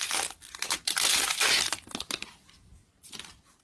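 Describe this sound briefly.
Magic.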